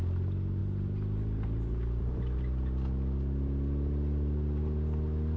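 Car engine and drive noise, picked up from outside the moving car: a steady low engine hum whose pitch rises slightly over the first few seconds, then holds.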